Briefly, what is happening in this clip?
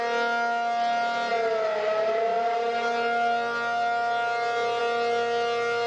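ACA P-50 rotating outdoor warning siren sounding its steady alert tone.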